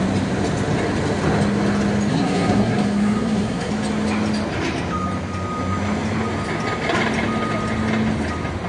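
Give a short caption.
Diesel engines of heavy earthmoving machines, a Cat crawler bulldozer and a Cat wheeled soil compactor, running under load, their pitch rising and falling as the machines work.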